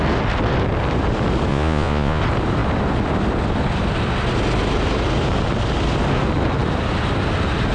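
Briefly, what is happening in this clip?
Go-kart engine running steadily at speed, its note shifting a little, with wind buffeting the microphone.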